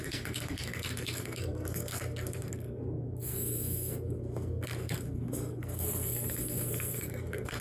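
Aerosol can of black RC car paint being shaken, its mixing ball rattling, with two hissing spray bursts, one about three seconds in and one near the end.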